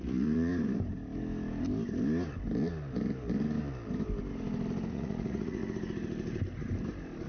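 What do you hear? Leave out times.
Yamaha YZ250 two-stroke dirt bike engine under hard riding.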